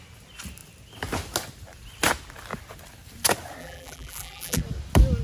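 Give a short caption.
A long-handled spade chopping down into packed, root-filled soil in a trench.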